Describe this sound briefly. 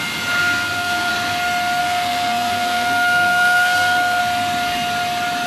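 Vacuum cleaner running steadily through its hose nozzle: a constant motor whine over rushing air, with a couple of faint knocks.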